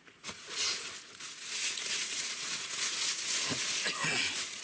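Clear plastic packaging bag crinkling and rustling as it is handled, with a few light knocks near the end.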